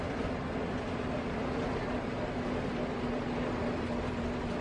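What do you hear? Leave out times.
Bus engine running and road noise heard from inside the passenger cabin as the bus drives along, a steady drone with a constant low engine tone.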